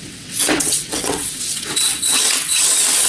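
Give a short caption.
Cordless drill boring into a wooden board with a Forstner bit.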